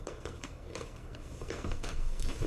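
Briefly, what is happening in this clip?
Small clicks and mouth noises of someone sucking and chewing a sour hard candy, with some light paper rustling.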